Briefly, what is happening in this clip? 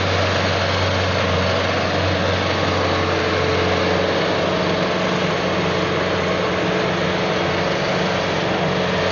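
Daedong tractor's diesel engine running steadily under load while it drives a rear rotary tiller through the soil, with a steady whine over the engine note.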